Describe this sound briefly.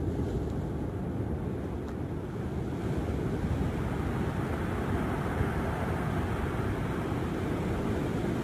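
Ocean surf breaking on a stony beach.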